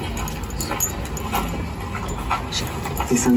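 A short film's soundtrack played over open-air cinema speakers: a faint steady hum with scattered small clicks, then a French voice starting to speak near the end.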